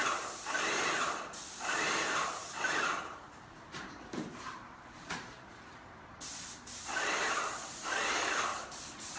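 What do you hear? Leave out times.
Airless paint sprayer at work.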